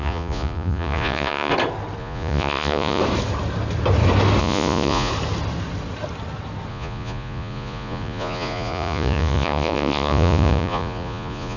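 Pickup truck's engine running steadily while its front-mounted snowplow pushes into shore ice, with several loud crunching, scraping bursts as the ice breaks up.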